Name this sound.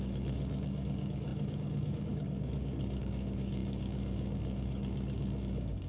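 car engine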